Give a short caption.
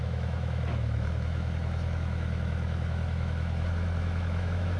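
Small crawler bulldozer's diesel engine running under load while grading dirt.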